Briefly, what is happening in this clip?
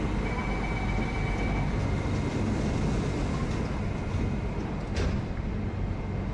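Singapore MRT train at an underground platform: a steady warning tone.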